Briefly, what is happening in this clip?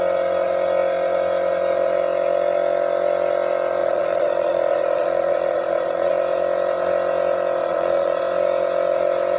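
Paint spray gun spraying thinner-based paint with a steady hiss, over the even hum of the motor driving it.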